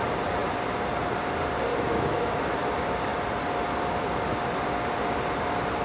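Steady room noise: an even hiss with a faint, steady high hum running through it, and no speech.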